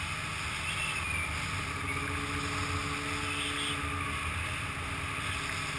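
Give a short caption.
Arctic Cat Crossfire 700 snowmobile's two-stroke twin engine running at high revs.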